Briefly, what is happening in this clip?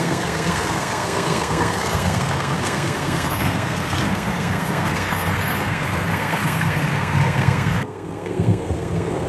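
Märklin model trains running on a layout.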